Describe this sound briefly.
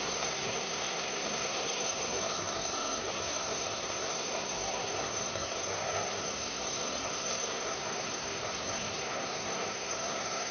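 Corded rotary hammer set to hammer-only, pounding a ground rod into the soil.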